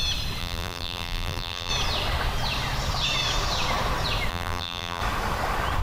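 Songbirds calling: short high chirps repeated about once a second, over a low steady rumble.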